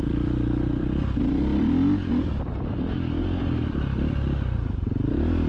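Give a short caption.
2015 KTM 690 Enduro R's single-cylinder four-stroke engine running as the bike is ridden on a rocky dirt trail.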